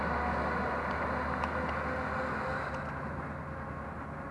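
Suburban electric multiple-unit train running away along the track, its rumble and wheel noise fading steadily, with a sharp click near the end.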